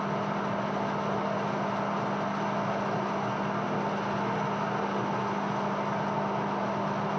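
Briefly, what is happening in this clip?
Edgwick metal lathe running at a steady, even hum on a thread-cutting pass, cutting an Acme thread on a long lead screw.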